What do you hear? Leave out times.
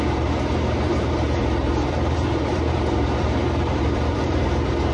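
Safety razor drawn in short strokes across lathered stubble, faint scraping over a steady rushing noise in a small, echoey bathroom.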